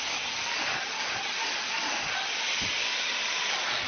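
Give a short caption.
Handheld electric angle grinder with an abrasive disc grinding and sanding a large wooden workpiece: a continuous rough, hissing grind with the motor's whine faintly wavering in pitch.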